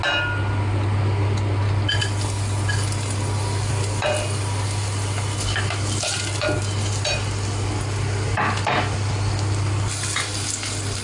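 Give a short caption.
Sliced onion, chilli and garlic frying in oil in a glass pot.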